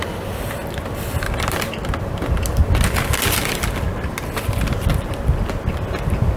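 Close-miked chewing of a Subway sandwich: soft, irregular jaw and mouth sounds with small wet clicks. The loudest stretch comes a little after three seconds in.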